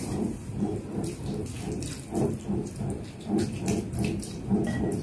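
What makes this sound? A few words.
cooking pan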